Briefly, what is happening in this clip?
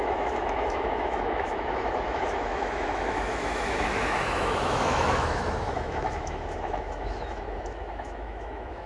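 Long container freight train rolling past at a distance, the steady noise of its wagons on the rails slowly fading as it goes away.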